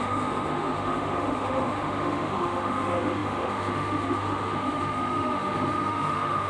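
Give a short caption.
Steady hum of aquarium equipment: air pumps driving sponge filters, with water bubbling. The hum and a few faint tones hold constant throughout.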